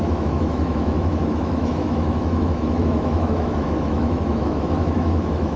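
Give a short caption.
Steady low mechanical hum filling an enclosed station hall, unchanging throughout.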